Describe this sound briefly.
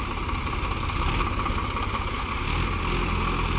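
Diesel tractor engine running hard while stuck in deep mud.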